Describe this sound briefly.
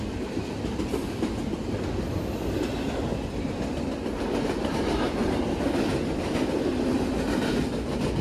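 Double-stack container well cars of a freight train rolling past: a steady rumble of steel wheels on rail with a rhythmic clickety-clack.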